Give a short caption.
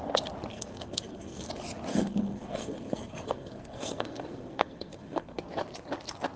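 A person chewing crisp stir-fried velvet antler mushrooms with cured pork and chilies: faint, irregular crunches and small clicks of biting and chewing.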